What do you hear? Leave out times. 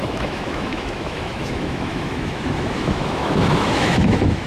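Small waves washing up on a sandy beach, with wind buffeting the microphone.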